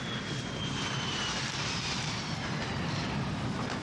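Steady drone of airliner jet engines heard inside the passenger cabin, with a faint high whine that slowly drops in pitch.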